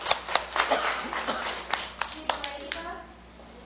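Hand clapping, several claps a second, dying away about three seconds in, with children's voices mixed in.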